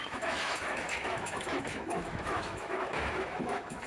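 Dogs panting and moving about as they greet a person, with a short knock about three seconds in.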